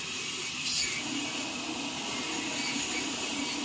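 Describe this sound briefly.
Horizontal band sawmill running steadily with a continuous hiss. A deeper layer.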